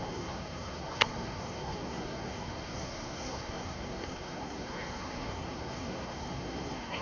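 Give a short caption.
Ambient insect chorus: a steady high drone over a rapid, even pulsing.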